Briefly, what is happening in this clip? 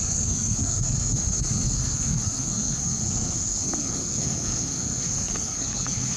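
Steady, continuous high-pitched insect chorus in a late-summer marsh, over a low rumble and a few faint clicks.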